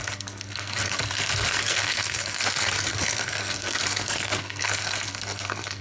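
Clear plastic marshmallow bag crinkling as a hand rummages in it for another marshmallow, with the crackling busiest in the middle.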